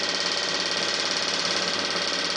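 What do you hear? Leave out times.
Film projector running steadily, its mechanism whirring without change.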